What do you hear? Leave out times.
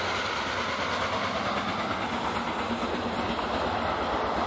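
Long freight train of mixed wagons rolling past on the main line, a dense steady rolling noise with a high steady tone over it that slowly drifts down in pitch.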